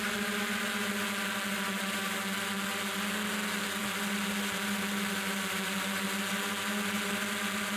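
Multirotor drone's electric motors and propellers whining steadily in flight: one even, buzzing hum with a strong low tone and a stack of overtones.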